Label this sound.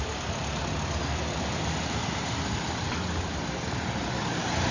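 car traffic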